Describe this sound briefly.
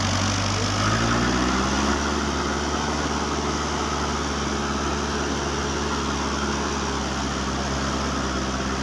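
Engine of a homemade farm truck running steadily.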